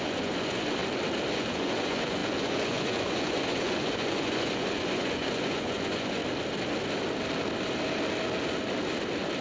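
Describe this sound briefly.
Motorcycle riding at road speed: steady wind rush over the camera's microphone mixed with the engine's drone, the engine note rising slowly in pitch a few times as it accelerates.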